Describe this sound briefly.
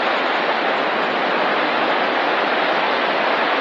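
Distant ocean surf heard as a steady, even wash, with no separate breaks standing out.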